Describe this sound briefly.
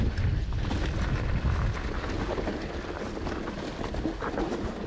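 Enduro mountain bike descending a rough trail at speed: wind rumbling on the camera microphone, with tyres on stones and the bike rattling and knocking over rough ground.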